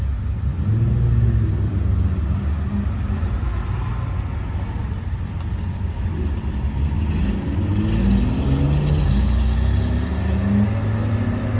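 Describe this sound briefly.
Several Porsche sports cars, among them classic air-cooled flat-six 911s, pulling away one after another, their engines revving up and down with rising notes as they accelerate.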